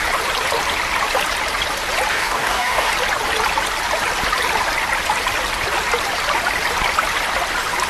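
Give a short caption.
Steady running water like a babbling stream, a continuous rushing with small trickling flickers and no breaks.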